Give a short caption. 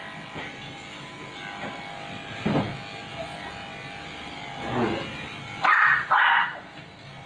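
Cordless electric dog clippers buzzing steadily as they shave a matted Shih Tzu's coat.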